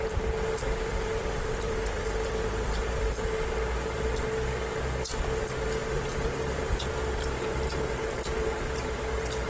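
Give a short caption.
Eating sounds of chicken and rice eaten by hand.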